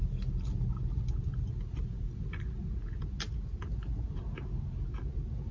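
A person chewing a mouthful of sub sandwich, with small wet mouth clicks scattered through, over a faint low rumble.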